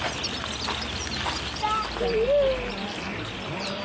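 Outdoor garden ambience: small birds chirping in short scattered calls over a murmur of distant voices, with one louder wavering sound about halfway through.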